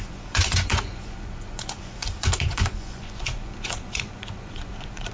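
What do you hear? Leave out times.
Computer keyboard being typed on: scattered single keystrokes.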